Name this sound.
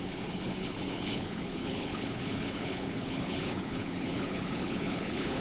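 construction machine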